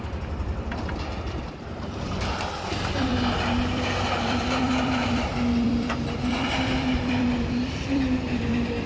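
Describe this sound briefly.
An engine running steadily with a low pulsing throb.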